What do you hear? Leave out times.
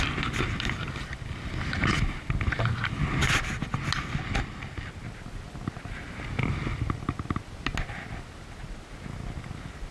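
Close-up rustling, with many irregular clicks and knocks, as an angler's hands and jacket brush through riverside reeds while handling and unhooking a landed trout.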